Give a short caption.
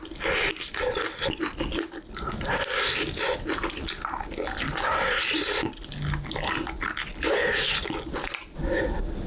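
Close-miked wet chewing, smacking and squelching mouth sounds as braised beef short rib meat is bitten and gnawed off the bone, a dense, irregular run of clicks and squishes.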